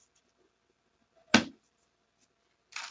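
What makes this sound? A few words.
card pack wrapper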